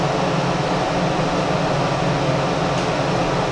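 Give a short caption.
Ventilation fan running with a steady hum and hiss.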